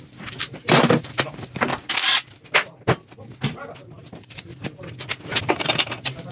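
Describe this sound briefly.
Metal tools and loose engine parts clinking and clanking during engine disassembly.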